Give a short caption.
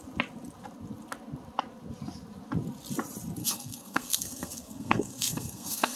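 Footsteps crunching and rustling through dry fallen leaves.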